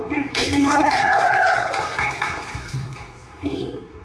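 A small group clapping, starting suddenly about half a second in and dying away over about two seconds, with a high excited voice calling out over it.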